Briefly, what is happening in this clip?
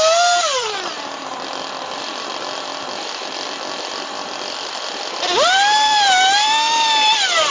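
Engine of an M6 Turbosawmill swing-blade sawmill revving up in several short bursts, the pitch rising and falling in each, and dropping back to a steady, quieter run between them.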